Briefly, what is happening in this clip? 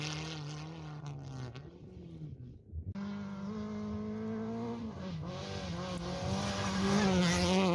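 Rally cars racing past at speed on a gravel road, engines revving hard with the note dropping and climbing again at gear changes and lifts, and loose gravel and dust hissing as each car goes by. Four passes follow one another with abrupt cuts between them.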